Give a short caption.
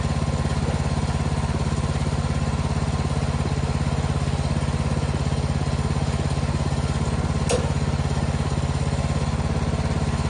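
Woodland Mills HM-126 portable sawmill's gas engine idling steadily while the head stands still, not cutting.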